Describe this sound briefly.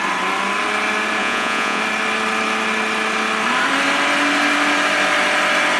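Electric stand mixer running, its beater whisking eggs, sugar and condensed milk in a stainless steel bowl.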